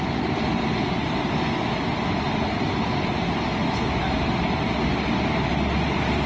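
Steady low outdoor background rumble, growing deeper and heavier for a couple of seconds near the end.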